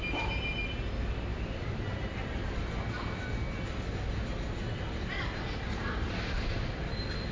Street corner, In front of the Restaurant, Sony PCM D50 + Soundman OKM II